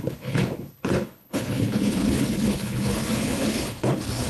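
A few knocks on a large cardboard box, then about three seconds of steady rasping as a utility knife slits the cardboard along the top, with another sharp knock near the end.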